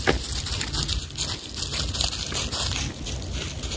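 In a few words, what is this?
microphone handling noise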